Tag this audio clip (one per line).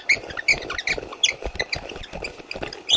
crank
device
cranking
squeaky